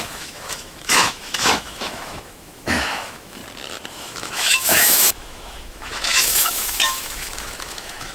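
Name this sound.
snow shovel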